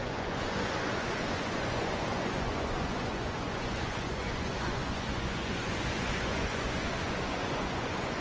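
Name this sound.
ocean surf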